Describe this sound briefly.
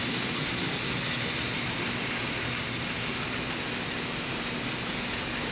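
Model railroad freight train rolling along the track: a steady rattle of many small cars' wheels on the rails.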